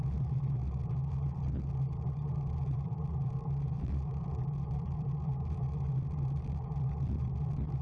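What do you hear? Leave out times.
A steady, unchanging low drone of a moving vehicle, holding the same pitch with no breaks or events.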